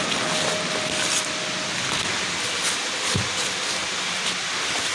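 Rustling with scattered light clicks and knocks as a pile of used handbags, purses and school bags is shifted around by hand.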